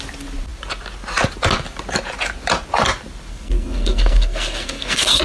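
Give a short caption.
Thin plastic bag rustling and crinkling in several short bursts as items are taken out of it, with a few sharp clicks and taps as a cardboard product box is handled.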